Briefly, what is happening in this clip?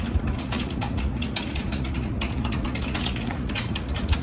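Typing on a computer keyboard: a fast, even run of keystrokes, over a low steady hum.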